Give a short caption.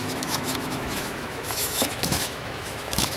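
Handling noise from a handheld camera being moved and turned around: scattered rustles and clicks with a few soft thumps, over a steady background hum.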